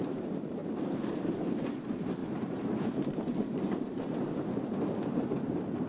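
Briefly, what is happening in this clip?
Arrow Dynamics steel roller coaster train running along its tubular track at speed, its wheel noise mixed with wind buffeting the on-ride microphone.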